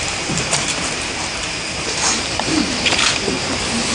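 Handling and movement noise in a hall: scattered small clicks, rustles and shuffling, with a few faint, low murmured sounds.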